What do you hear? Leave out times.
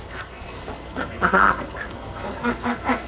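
White domestic duck quacking.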